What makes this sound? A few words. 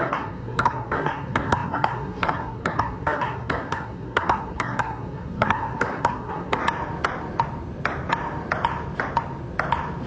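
table tennis ball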